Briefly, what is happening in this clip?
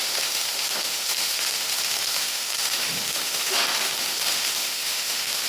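Beef, potato slices and green beans sizzling steadily on a hot grill pan, a continuous high hiss with many small pops.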